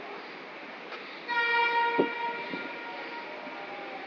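A train horn sounds one steady note for about a second and a half, the loudest thing here, with a low thud partway through, over steady background noise.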